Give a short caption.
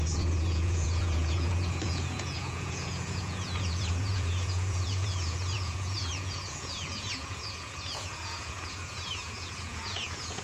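Small birds chirping over and over in quick short calls.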